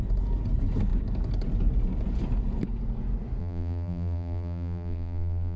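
Car driving on a gravel road: a steady low rumble of engine and tyres on gravel, with a few sharp ticks scattered through it.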